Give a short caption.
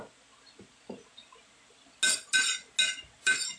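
Metal spoon clinking and scraping against a ceramic plate as lumpia filling is scooped and tapped off.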